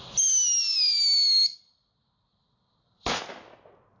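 Firecracker fitted with a homemade whistle pre-burner: a shrill firework whistle lasting about a second, sliding slightly down in pitch, then a single sharp bang about a second and a half later as the firecracker goes off. The whistle burns only briefly.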